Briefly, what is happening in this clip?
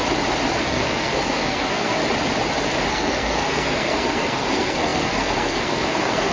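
Running water, like a stream, making a steady, even rush with no breaks or changes.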